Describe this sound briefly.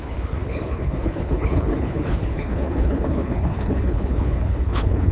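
Steady low rumbling noise that slowly grows louder.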